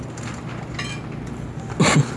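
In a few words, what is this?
knocks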